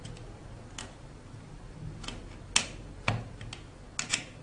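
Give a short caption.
Irregular small clicks and light knocks of hands handling the hexapod robot's metal frame, servos and cable parts.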